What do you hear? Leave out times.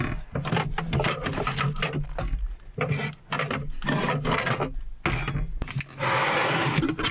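Handling noise of a stainless steel kettle and a ceramic mug being picked up and set down on a wooden countertop: a busy run of knocks, clicks, rubbing and scraping.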